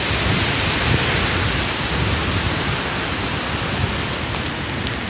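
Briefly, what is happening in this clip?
Steady rain falling hard.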